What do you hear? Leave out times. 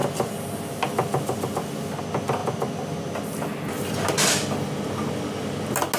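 Chef's knife chopping celery on a plastic cutting board, in quick runs of sharp taps, over a steady low hum.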